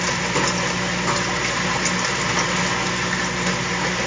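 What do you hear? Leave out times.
Saltwater aquarium pump running steadily, with a constant low hum under the sound of circulating, splashing and bubbling water.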